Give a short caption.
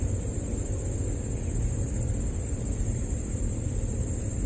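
A steady, high-pitched insect drone holds on one unbroken note, over a continuous low rumble.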